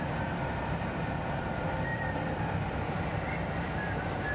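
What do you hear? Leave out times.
Volvo B7TL double-decker bus on the move, heard from inside the saloon: its six-cylinder diesel engine runs steadily under a constant rumble of road and body noise.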